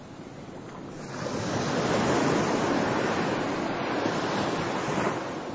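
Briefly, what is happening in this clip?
Waves washing in, a rushing noise that swells, falls back.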